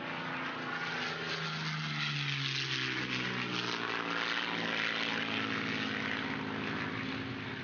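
Propeller airplane engine passing by, its pitch dropping as it goes by about one and a half to two and a half seconds in, then running on steadily and easing off near the end.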